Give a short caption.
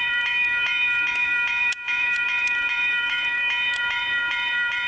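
Railroad grade-crossing warning bell ringing steadily and rapidly, a sign that the crossing signals are active for an approaching train.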